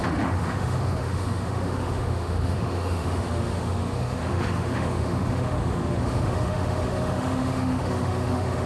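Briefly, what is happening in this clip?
Hitachi Zaxis 670 excavator's diesel engine and hydraulics working under load while digging.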